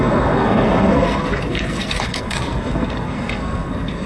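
Drinking from a bottle of orange juice, with small handling sounds and a few sharp clicks, the clearest a little past halfway.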